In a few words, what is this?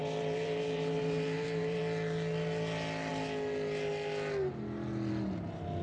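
speedboat engine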